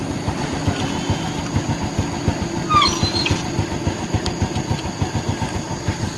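Small motorcycle engine idling with a steady rapid putter. About three seconds in, a monkey gives a brief high squeal that rises and falls in pitch.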